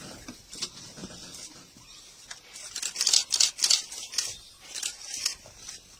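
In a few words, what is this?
camera shutter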